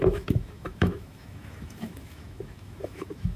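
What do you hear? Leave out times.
Thick cold-process soap batter that has thickened too fast (accelerated trace) being spooned and dropped into a silicone-lined wooden loaf mould: soft wet plops and scrapes.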